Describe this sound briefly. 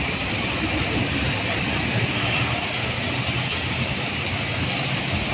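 Heavy rain falling steadily on a wet paved street. Vehicles pass on the wet road.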